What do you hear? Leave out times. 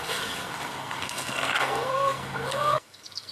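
Chickens clucking softly, with a few sharp scrapes or clicks from digging in soil.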